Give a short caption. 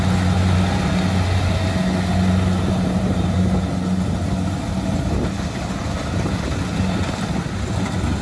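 Kubota DC-70 rice combine harvester running under load while cutting and threshing rice: a steady diesel engine note over the clatter of its harvesting machinery.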